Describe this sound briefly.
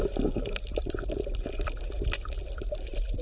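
Underwater bubbling and gurgling water, full of many small irregular pops and crackles.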